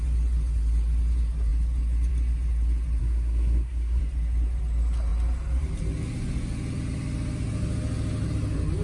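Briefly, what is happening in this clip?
Heard from inside the cabin, a 1968 Camaro's 700-plus-horsepower engine under way on the road.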